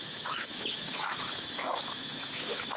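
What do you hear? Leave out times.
Steady high-pitched drone of insects.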